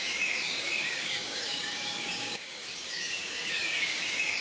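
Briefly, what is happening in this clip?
Many small birds chirping over a steady background hiss.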